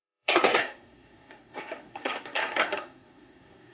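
Hard plastic toys clattering and knocking together: a loud burst about half a second in, then a few shorter rattling bursts until about three seconds in.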